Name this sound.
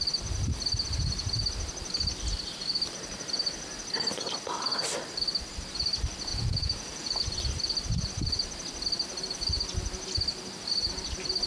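insect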